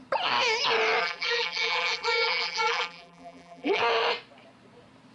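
Guinea pig squealing: a string of short, high repeated squeals, then one more squeal after a brief pause.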